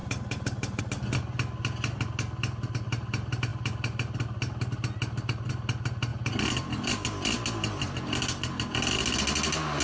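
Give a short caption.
Yamaha 125ZR two-stroke single on an aftermarket barrel (expansion-chamber) exhaust, idling with a fast popping beat.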